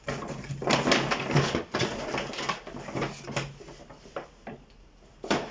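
Brown paper takeout bags rustling and crinkling as hands rummage through and lift them, in irregular bursts, with a quieter moment about a second long before a last burst of rustling.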